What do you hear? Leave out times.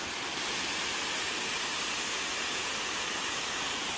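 Steady rushing of water from a small waterfall.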